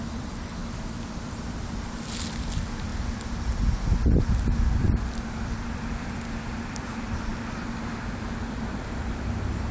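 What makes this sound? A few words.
footsteps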